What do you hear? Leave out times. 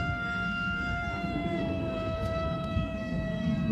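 Electric motor and pusher propeller of a 3D-printed RC ICON A5 model plane in flight, a steady high whine that eases slightly lower in pitch a couple of times, over a low rumble of wind.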